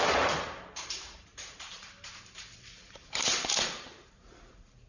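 Golden Eagle M870 gas-powered airsoft shotgun firing a three-shot burst through a chronograph: a sharp report at the start that dies away over about a second, followed by a scatter of small ticks. Two sharp clacks come close together about three and a half seconds in.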